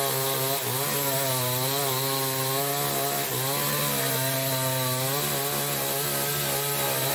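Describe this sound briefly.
Small two-stroke New West 628 chainsaw at full throttle cutting into a sengon trunk, its engine pitch wavering as the chain bites into the wood.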